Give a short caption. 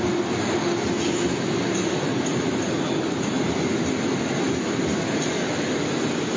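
Polish EP07 electric locomotive pulling a train of passenger coaches away from the platform.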